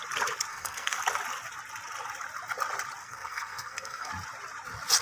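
Pond water splashing and dripping as fish are scooped out of a net enclosure with a hand net, with many small splashes and one sharp, louder splash about five seconds in.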